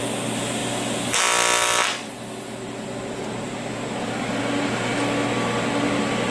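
AC TIG welding arc on 7075 aluminum, struck for under a second about a second in as a loud buzz that cuts off sharply: a fast, hot spot weld with the amperage chopped off quickly to try to keep the weld from cracking.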